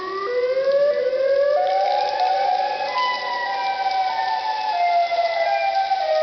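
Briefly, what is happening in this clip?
Chicago's outdoor tornado warning siren sounding its variable 'seek shelter now' tone.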